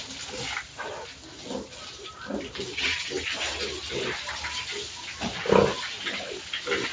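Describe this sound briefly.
Pigs grunting over and over in short calls as they are hosed down, over a steady hiss of spraying water.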